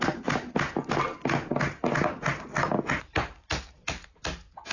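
Rubber mallet tapping a wooden wedge into the seam between an epoxy-cast slab and its taped form wall, driving the form side off the slab. The blows are quick, sharp knocks, about three a second.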